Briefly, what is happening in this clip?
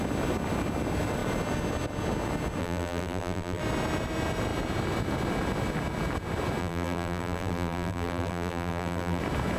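Skywalker FPV plane's electric motor and propeller whining steadily under a heavy rush of wind over the onboard microphone.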